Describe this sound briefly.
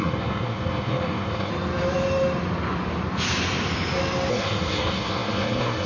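Automatic car wash machinery running with a steady rumble and whir.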